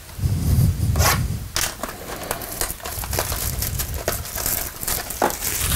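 Plastic wrapping on a trading-card box being torn and crinkled: an irregular run of sharp crackles and rips, with a few dull knocks as the box is handled.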